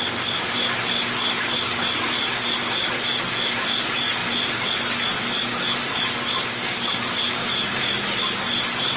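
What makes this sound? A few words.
insect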